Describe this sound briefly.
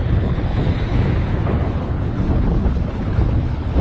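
Wind rumbling steadily on a cyclist's camera microphone while riding, over road traffic noise.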